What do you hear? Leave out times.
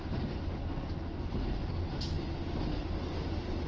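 Interior of a diesel railcar running along the track: a steady low rumble of engine and wheels on rail, with faint irregular clicks from the rail joints.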